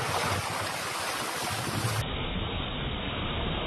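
Car tyre ploughing through floodwater on a road, throwing up spray in a steady rushing splash, with wind rumbling on the microphone.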